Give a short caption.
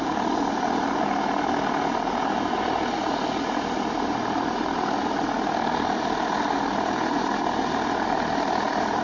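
Antonov An-22's Kuznetsov NK-12MA turboprop engines, with their contra-rotating propellers, running steadily on the ground in a loud, unchanging drone.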